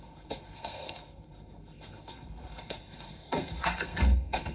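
A small plastic detergent dosing pot handled on a kitchen worktop: faint handling noises, then a sharp click and a short dull thump near the end.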